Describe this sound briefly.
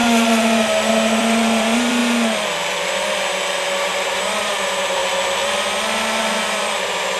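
FPV quadcopter's electric motors and propellers whining, heard from the onboard camera, the pitch rising and falling with the throttle.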